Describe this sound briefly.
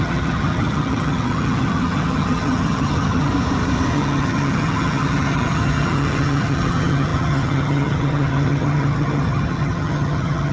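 Ford F-550 Super Duty truck's engine idling steadily.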